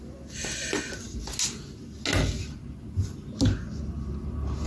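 About five light knocks and some faint rubbing as a wooden tailor's square is shifted and set down on the cloth-covered cutting table and tailor's chalk is drawn along the fabric.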